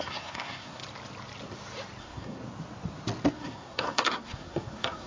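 A hooked bass thrashing and splashing at the surface beside a boat as it is brought in to be lipped. The splashes come in short bursts, loudest a little past three and a half seconds in.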